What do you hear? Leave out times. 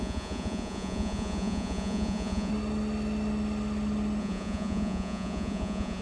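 An engine running steadily at a constant speed.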